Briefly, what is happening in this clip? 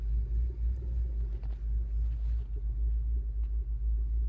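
A few sharp knocks and rattles of the phone and keys being handled.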